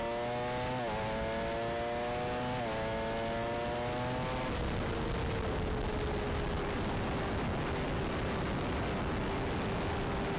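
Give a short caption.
600 cc race sport bike's engine pulling hard through the gears.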